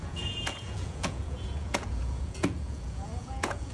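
Soft, wet matka roti dough lifted by hand and slapped back down into a metal plate, about six sharp smacks at an uneven pace of roughly one every half second to second, over a steady low rumble. This beating, with water worked in, thins the dough to its stretchy consistency.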